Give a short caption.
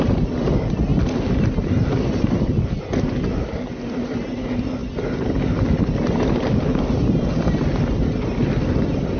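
Mountain bike riding down a dirt singletrack: knobby tyres rolling over hardpack, the bike rattling over bumps and wind rushing over the camera.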